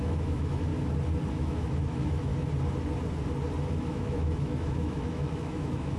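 Steady low mechanical hum and rumble with a faint even hiss over it.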